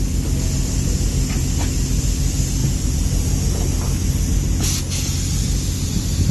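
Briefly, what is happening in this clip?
Compressed-air paint spray gun hissing as it sprays paint.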